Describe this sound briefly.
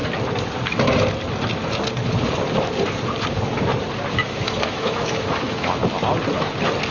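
Herrenknecht tunnel boring machine's cutting wheel grinding through the last rock and the shotcrete wall of the portal as it is about to break through: a steady rumble with a continual clatter of crumbling concrete and falling fragments.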